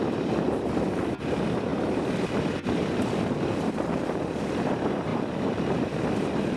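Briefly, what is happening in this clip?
Wind on the microphone and water rushing past the hull of a catamaran under way.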